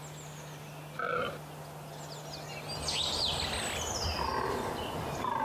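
A fallow buck gives one short, deep, belch-like rutting groan about half a second in. Then small birds sing and chirp, with quick high notes and repeated arching calls near the end.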